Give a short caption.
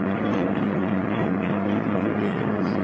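Samsung Eco Bubble WW90J5456FX front-loading washing machine in its wash phase: the drum tumbling soapy laundry with water sloshing, over a steady hum and a few faint knocks.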